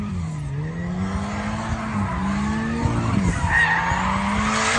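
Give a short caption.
Drift car engine revving hard, its pitch rising and falling over and over, with tyres screeching as the car slides sideways.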